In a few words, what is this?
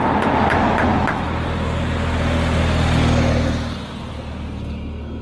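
clapping, car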